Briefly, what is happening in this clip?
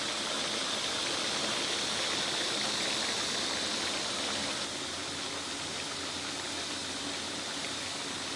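Chopped wild hog meat and fat sizzling as they fry in a large aluminium pot.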